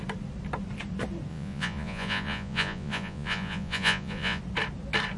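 Hands tightening the angle-locking fitting on a wooden tabletop box easel: an irregular run of small clicks and knocks, busiest in the middle, over a steady low hum.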